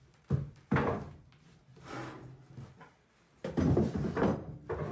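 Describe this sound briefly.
Wooden beehive boxes handled on a workbench.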